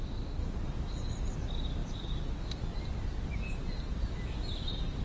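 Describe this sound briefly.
Small garden songbirds chirping and trilling on and off over a steady low outdoor rumble.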